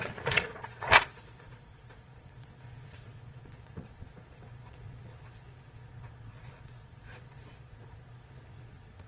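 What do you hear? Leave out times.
Pen writing on paper: faint scratching strokes over a low steady hum.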